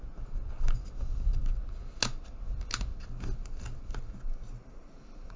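Pointed craft tool and small cardboard panel being handled on a cutting mat as the backing liner is picked off tape: irregular light clicks and scratches, the sharpest about two seconds in, over dull bumps of hands on the mat.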